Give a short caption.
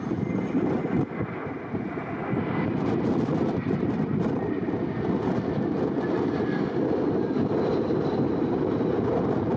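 Airbus A320-232 with IAE V2500 turbofans passing low overhead on final approach: a steady jet rumble with faint high whines that slowly fall in pitch as it goes by.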